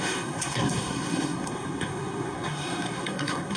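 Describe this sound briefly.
Latches and hinged doors of metal bird-transport boxes clanking.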